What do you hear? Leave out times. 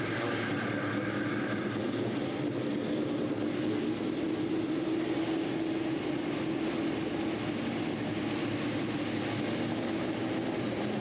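Several car engines running at low speed as cars drive slowly out of a large indoor hall, a steady rumble that echoes in the hall.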